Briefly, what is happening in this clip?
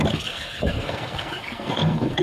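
Water lapping and slapping against a small boat's hull in uneven bursts as it drifts.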